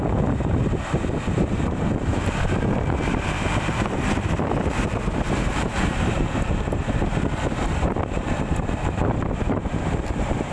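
Motor scooter riding at road speed: a steady rush of wind buffeting the microphone over the scooter's engine and tyre noise.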